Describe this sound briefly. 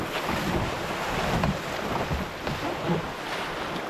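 River rapids rushing steadily around a canoe, with wind buffeting the microphone.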